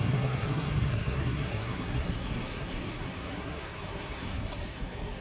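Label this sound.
train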